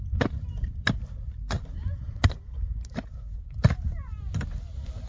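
A long-handled pick striking hard, stony soil in a steady digging rhythm, about eight blows, one every two-thirds of a second. Wind rumbles on the microphone, and small birds chirp near the end.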